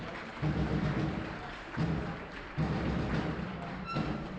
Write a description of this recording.
An extened recording of a drum corp performing on the castles terrace while other performer throw and juggle with flags accompanied by some audience reactions. Recorded during the annual medieval festival of the castle. Vianden, Schlossterrasse, Trommler, Eine längere Aufnahme von Trommlern, die auf der Schlossterrasse auftreten, während andere Künstler mit Flaggen jonglieren, einige Zuschauerreaktionen. Aufgenommen während des jährlichen Mittelalterfestes im Schloss. Vianden, terrasse du château, joueurs de tambours, Un long enregistrement d’un groupe de joueurs de tambour sur la terrasse du château tandis que d’autres artistes jonglent avec des drapeaux accompagnés par les réactions du public. Enregistré lors du festival médiéval annuel au château. Project - Klangraum Our - topographic field recordings, sound objects and social ambiences